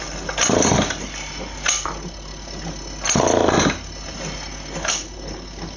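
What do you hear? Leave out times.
Small two-stroke engine being cranked over by hand in repeated start attempts.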